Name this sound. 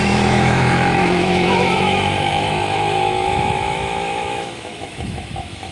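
motor vehicle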